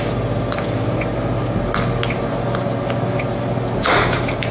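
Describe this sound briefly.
Knife cutting through frozen strawberries on a wooden cutting board.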